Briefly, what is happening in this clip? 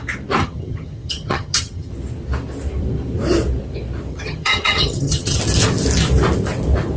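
Metal fork and chopsticks clicking and scraping against ceramic plates in a quick, irregular run of clinks.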